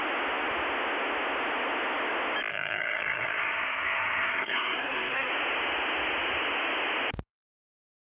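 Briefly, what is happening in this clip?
Dial-up modem handshake sound: a steady high answer tone, warbling exchange tones and a burst of stacked probing tones.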